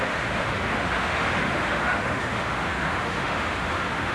At the beach of Akresand on a mild windy summer day. The sound of water waves on the sandy beach and a seagull crying in the wind. In the distance a motor boat.
international sound scapes - topographic field recordings and social ambiences
Åkrehamn, Norway, 28 July 2012